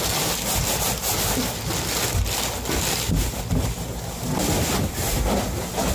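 Cardboard flaps of a large shipping box scraping and rubbing as the box is handled and tipped, with one dull thump a little past halfway.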